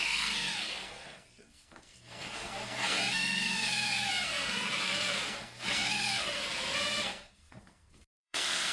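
Corded electric drill with a 7/16-inch bit enlarging a hole through the car's steel underbody. The motor whine rises and falls in pitch as the bit loads up and frees. It slows and eases off about a second in, then runs hard again, and slackens near the end.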